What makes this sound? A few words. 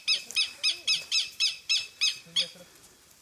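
bird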